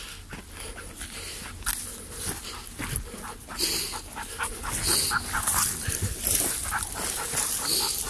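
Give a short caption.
A dog panting quickly and rhythmically, mixed with the crunch of footsteps on dry leaves and twigs brushing past.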